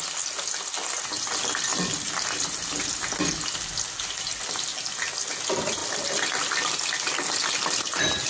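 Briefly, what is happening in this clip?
Green capsicum (bell pepper) rings deep-frying in hot oil: a steady, dense sizzle and crackle, with a few sharp clicks scattered through it.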